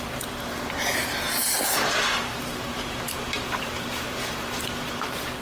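Restaurant room tone: a steady low hum with a few faint light clicks, and a short louder noise with a sharp knock about one and a half seconds in.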